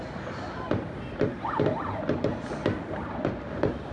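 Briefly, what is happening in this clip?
Distant fireworks going off across the city: about a dozen irregular bangs and pops, some in quick succession.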